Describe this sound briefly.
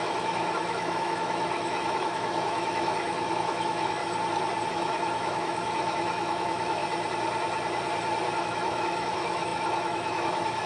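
A gear cutter on a vertical arbor is running and cutting teeth into a gear blank held in a dividing head. The machine runs steadily, with a constant high whine over the cutting noise.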